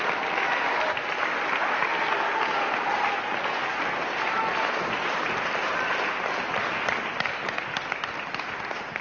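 Sustained applause from a crowd, thinning out into scattered separate claps and fading over the last couple of seconds.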